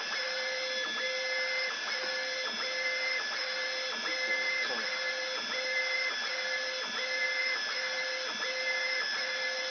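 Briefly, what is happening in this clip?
Inkcups DirectJet 1024 UV LED rotary bottle printer running a print: the inkjet carriage shuttling back and forth over the bottle. A steady machine whine that pulses at an even, repeating rhythm.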